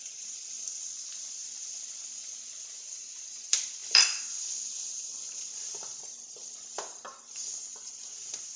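Vegetables sizzling in a sauté pan while a wooden spoon stirs in a spoonful of flour, a steady frying hiss with sharp knocks of utensil against pan, the two loudest about three and a half seconds in.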